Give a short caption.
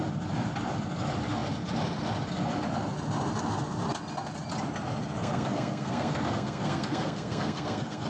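HMT 5911 tractor's diesel engine running under load while driving a Shaktiman square baler through paddy straw, the baler's mechanism clattering steadily with many small knocks.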